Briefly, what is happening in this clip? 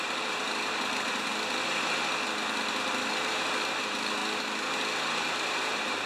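Honda GCV160 single-cylinder lawn mower engine running fast and steady.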